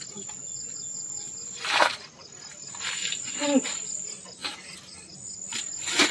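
Insects chirring steadily in a thin, high, pulsing tone. Two brief rushes of noise come through it, about one and a half seconds in and near the end, with a short falling vocal sound around the middle.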